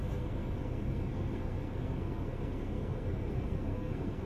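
Steady low rumble with a fainter hiss over it, unbroken and without distinct events.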